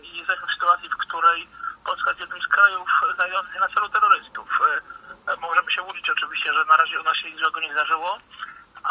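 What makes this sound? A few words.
speech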